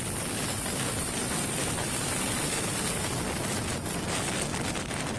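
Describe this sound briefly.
Honda TMX 125 motorcycle's single-cylinder four-stroke engine running hard at high revs at about 100 km/h, under heavy wind rush on the microphone.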